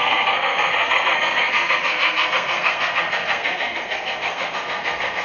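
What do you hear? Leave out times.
HO-scale model train running past: the GMAM Garratt's Loksound 5 sound decoder plays steam locomotive sound through its speakers, with a fast, even beat and a steady hiss, over the rolling of the wagons and coaches on the track. It fades gradually as the locomotive draws away.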